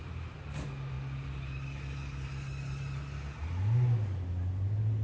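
Car engine running at low revs, with a brief blip of the throttle about three and a half seconds in and a sharp click about half a second in.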